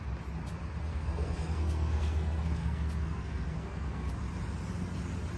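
Road traffic: a motor vehicle's engine running low and steady, growing louder about one and a half seconds in and easing off again.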